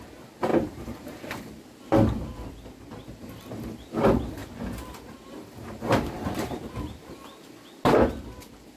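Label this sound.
wood knocking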